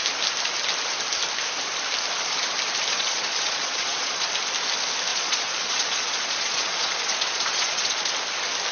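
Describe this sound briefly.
Steady rain falling: a dense, even hiss of countless drops, bright and high rather than deep, with no change in strength.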